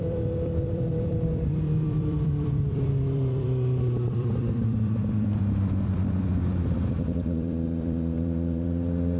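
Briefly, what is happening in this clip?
2024 Kawasaki ZX-6R's inline-four engine running under way.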